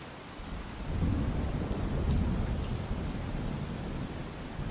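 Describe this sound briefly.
Rain and thunderstorm ambience.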